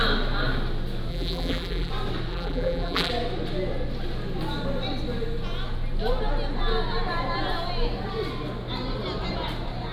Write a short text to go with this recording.
Visitor Center, Many tourists, Wait boat